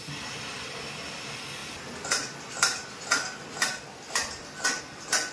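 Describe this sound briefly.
Steady hiss of fish frying in oil.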